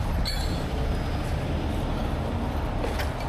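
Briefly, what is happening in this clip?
Steady low hum of a running engine and passing freeway traffic, with a few sharp metallic clinks of tow chain being handled.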